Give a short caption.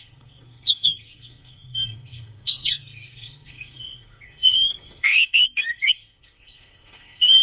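Oriental magpie-robin (kacer) singing loudly.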